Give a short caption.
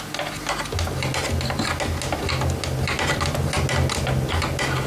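Irregular light clicks and taps of fingertips pressing and rolling epoxy putty across a ridged plastic texture plate, the plate shifting slightly on the table.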